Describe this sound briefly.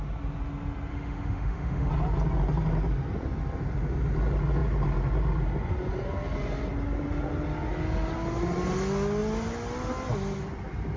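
McLaren 570S twin-turbo V8 with sport exhaust, heard from inside the cabin, pulling under load over a steady low road rumble.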